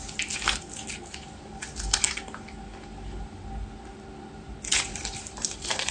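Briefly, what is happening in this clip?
Clear bead-filled slime squeezed out of a plastic piping bag: quiet sticky crackles and crunchy clicks of the beads, coming in scattered clusters.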